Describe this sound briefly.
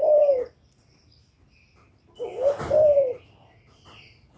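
Caged spotted dove cooing.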